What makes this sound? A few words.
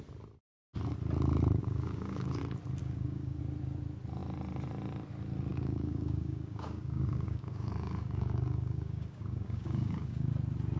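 cat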